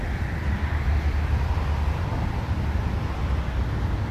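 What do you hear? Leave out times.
Steady low rumble of vehicle engines and traffic with some wind.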